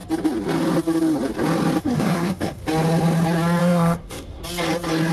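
Air-powered sander running on a car body panel: a steady, pitched machine hum with a buzz, cut off briefly a few times as the trigger is let off and pressed again.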